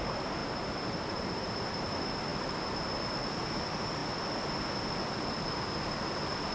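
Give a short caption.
Steady rush of a mountain river flowing over rocks, with a thin, steady high-pitched whine above it.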